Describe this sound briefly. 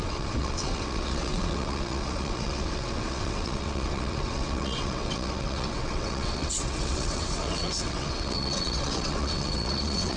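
Slow road traffic and nearby engines heard from inside a car's cabin: a steady low rumble.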